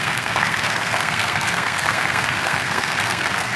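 Large audience applauding, a dense steady patter of many hands clapping.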